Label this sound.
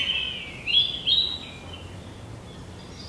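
bird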